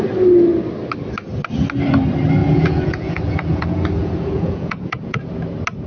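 A steel wood chisel being struck on its handle and driven into a carved wooden sign: rapid, evenly spaced sharp knocks, several a second, as chips are cut away. A low steady hum runs underneath.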